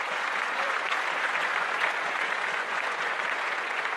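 Audience applause: many people clapping at once, holding steady throughout.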